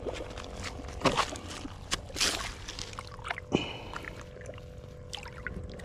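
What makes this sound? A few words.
water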